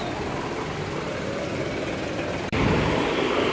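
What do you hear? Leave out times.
Street traffic: a steady background hum of road traffic.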